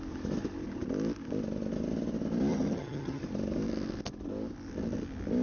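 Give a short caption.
Dirt bike engine being ridden hard on a trail, its pitch rising and falling over and over as the throttle is worked and gears change.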